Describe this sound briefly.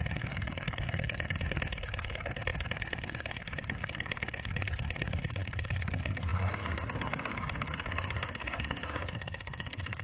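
Wiggers STIWI 2 Stirling hot-air engine running steadily: rapid, even mechanical ticking from its piston, crank and linkage as the flywheel turns, over a low hum.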